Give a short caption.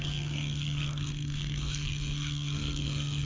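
A fly reel being worked while a hooked redfish pulls against a bent fly rod.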